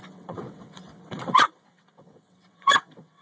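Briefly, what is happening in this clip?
A small curly-coated dog barking sharply at the car's moving windshield wipers: five short barks.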